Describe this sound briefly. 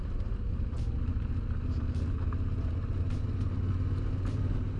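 Yamaha Ténéré 700's parallel-twin engine running steadily while riding a broken, potholed tarmac road.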